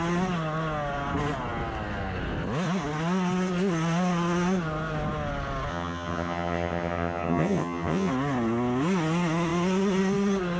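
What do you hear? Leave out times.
Motocross bike engine revving hard and easing off again and again.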